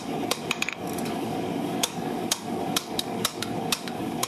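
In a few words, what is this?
hammer on anvil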